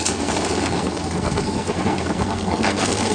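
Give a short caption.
Alpine coaster sled running downhill on its steel rails: a steady rumble of the wheels on the track.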